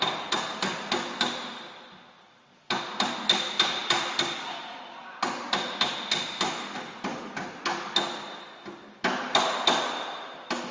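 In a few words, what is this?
hammer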